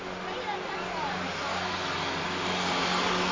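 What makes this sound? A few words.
vehicle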